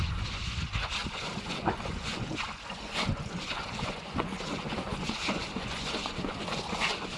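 E-mountain bike riding noise on a mountain bike trail: wind buffeting the camera microphone, tyres rolling over rough, stony and muddy ground, and frequent short knocks and rattles from the bike. A brief louder noise comes near the end.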